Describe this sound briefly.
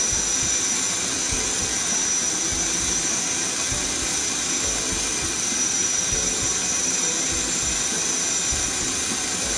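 High-speed CNC drill spindle running and drilling small dot holes into a plastic bangle: a loud, steady high-pitched whine over a dense cutting hiss.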